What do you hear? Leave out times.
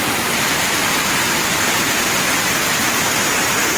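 Fast muddy floodwater rushing in a steady, unbroken wash of noise, with no let-up.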